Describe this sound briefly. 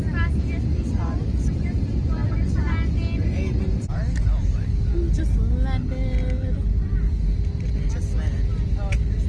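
Airliner cabin noise: a loud, steady low rumble of engines and airflow heard from a passenger seat.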